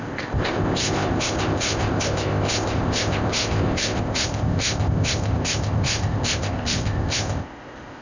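Plastic trigger spray bottle squirting liquid onto a bowl form, well over a dozen quick squirts at about two or three a second, over a steady low rumble that cuts off suddenly near the end.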